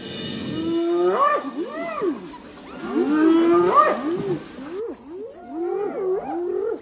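Several spotted hyenas calling together, overlapping rising-and-falling whooping, whining calls that come in four bouts about two seconds apart.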